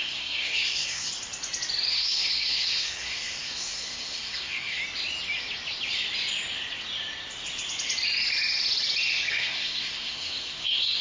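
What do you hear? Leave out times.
Rainforest ambience.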